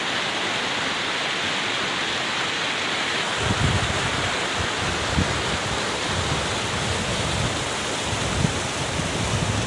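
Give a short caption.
Water rushing down steep rock slabs in a small cascade: a steady hiss of falling water.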